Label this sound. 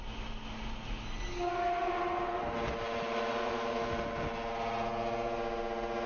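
air horn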